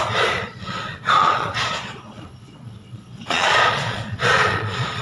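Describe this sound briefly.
A man's hard, rhythmic breathing from the exertion of push-ups.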